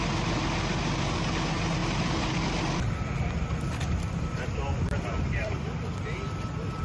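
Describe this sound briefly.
Fire trucks' diesel engines idling with a steady low rumble, changing abruptly at several cuts.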